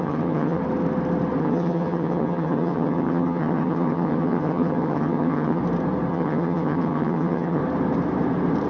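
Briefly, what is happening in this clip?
Jet airliner cabin noise in cruise flight: a loud, even rush of engine and airflow noise with a steady mid-pitched tone running through it, heard from inside the cabin.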